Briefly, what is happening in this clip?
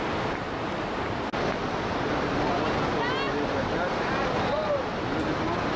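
Steady rushing noise of the waterfall and the river in the gorge below, with faint voices in the background.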